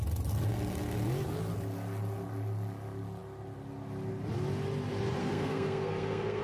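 A dragster launches from the starting line and accelerates down the drag strip. Its engine note climbs about half a second in, eases, and climbs again about four seconds in, holding a steady high note as it pulls away.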